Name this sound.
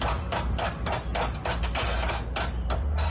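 clicking hardware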